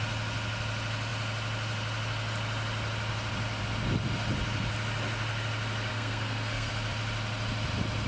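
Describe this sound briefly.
Engine of a boom lift idling steadily with a constant low hum, a few irregular low bumps over it.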